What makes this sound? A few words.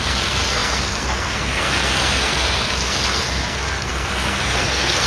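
ferry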